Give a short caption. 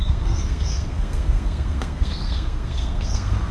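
Birds chirping.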